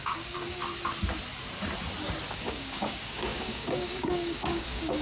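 Hot oil sizzling in a pot of deep-frying food: a steady hiss with scattered sharp pops and crackles.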